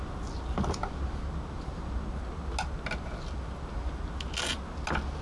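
Duct tape and a plastic laminating sleeve being handled: a few short clicks and crinkles, then a brief rip of duct tape being torn about four and a half seconds in.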